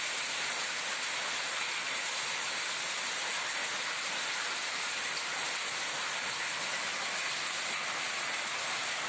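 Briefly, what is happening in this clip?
Hail and heavy rain pelting down in a dense, steady hiss that does not let up.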